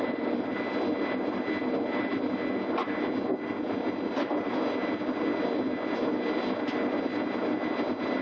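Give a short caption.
Steady running hum of a DB Class 420 (ET420) electric S-Bahn train heard from the driver's cab as it rolls slowly, with a thin high whine held on one pitch. A few sharp clicks and knocks stand out over it.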